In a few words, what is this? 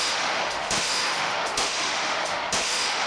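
pistol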